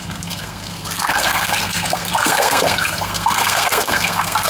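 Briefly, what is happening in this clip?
Water in a 200-litre plastic tank being stirred by hand, sloshing and splashing.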